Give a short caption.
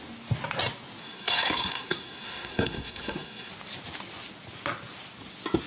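Communion vessels (chalice, paten and cruets) clinking and knocking on the altar as they are cleared and cleaned after communion. There are about nine separate light knocks and clinks.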